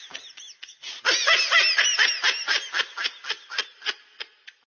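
High-pitched laughter: a long run of quick 'ha' pulses, about six a second, starting about a second in and trailing off shortly before the end.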